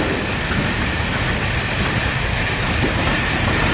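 Steady running noise of a moving passenger train heard from inside the carriage, a low, even rumble.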